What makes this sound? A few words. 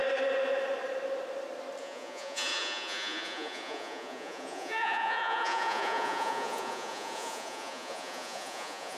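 voice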